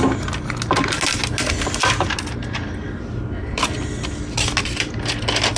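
Hands handling crafting plastics: crinkling transfer tape and vinyl sheet with small clicks, and one sharp hard knock about two seconds in as the clear acrylic milk-carton bottle is stood upright on the cutting mat. Softer rustles follow.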